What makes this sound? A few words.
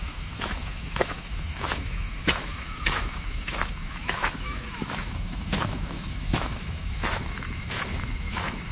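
footsteps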